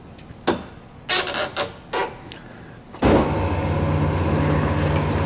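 A few sharp clacks of the honing tooling being set, then a vertical cylinder-honing machine starting up about two and a half seconds in and running with a steady hum, ready for the finishing pass with 600-grit CBN stones.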